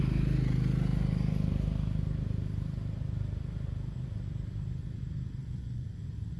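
A motor vehicle's engine droning, swelling to its loudest about half a second in and then fading.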